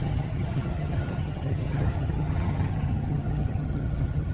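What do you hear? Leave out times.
Inside a Toronto subway car (TTC Line 2 T1 train): the low running rumble eases as the train stands at a station.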